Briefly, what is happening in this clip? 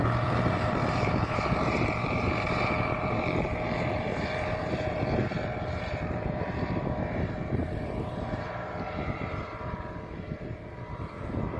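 Light propeller aircraft's engine at full power on a takeoff run.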